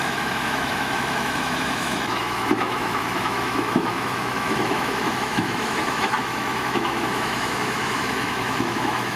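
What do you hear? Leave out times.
Heavy diesel earth-moving machinery running steadily.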